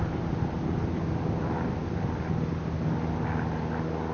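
Steady low drone of a ship's engine running, a hum of several held pitches with a rushing noise underneath.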